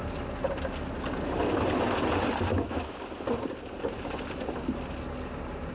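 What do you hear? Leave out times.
Heavy diesel engines of dump trucks and earthmoving machines running and revving, rising and falling in pitch.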